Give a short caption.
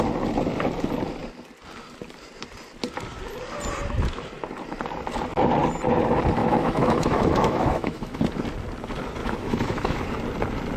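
Mountain bike ridden down a rough trail.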